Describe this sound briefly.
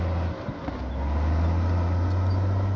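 Diesel engines of heavy earthmoving machinery, bulldozers and dump trucks, running steadily. The deep rumble drops out briefly several times.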